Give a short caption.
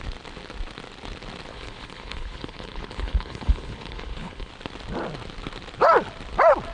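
A dog barking at a protection-work decoy standing still in front of it, guarding him.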